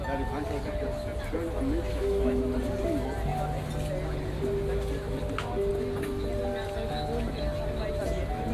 maybachufer, competing sounds - harpist & coffee2go
07.10.2008 12:15
today (market day) this place is occupied by a poor harpist. it's sunny, people are sitting around, having coffee and juice from the stand aside.
Berlin, 7 October 2008, ~12:00